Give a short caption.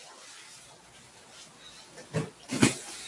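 Mostly quiet room tone over a call microphone, broken by a few faint short clicks and rustles.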